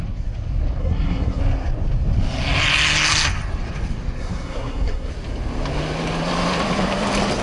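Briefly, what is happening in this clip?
Mini rally-raid car driving hard on a dirt track.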